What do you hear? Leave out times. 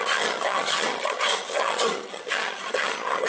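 Hand plane shaving the bevelled lap edge of a wooden boat plank in quick, short, rasping strokes.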